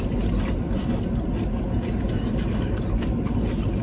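Steady low hum inside a parked car, with faint small ticks and rustles of people eating.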